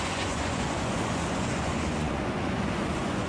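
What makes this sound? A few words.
harbour ambience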